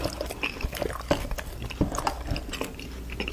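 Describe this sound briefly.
Close-miked biting and chewing of bars styled as soap: sharp, irregular crunches and wet mouth sounds, over a low steady hum.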